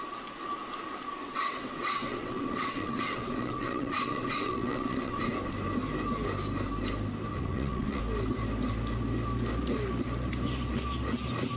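Vocal imitation of a British Southern Region electric multiple unit moving off. Irregular clicks like wheels over rail joints come in the first half, then a low motor hum builds and holds steady, all over a steady high whine.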